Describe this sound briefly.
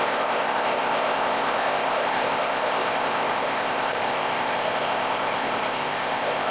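Steady cockpit noise of an Airbus A320 on short final approach: an even rush of airflow and engine noise with a faint steady hum, holding the same level throughout.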